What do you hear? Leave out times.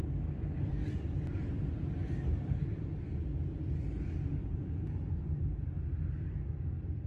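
Steady engine and road rumble heard from inside a moving vehicle, with a couple of brief knocks.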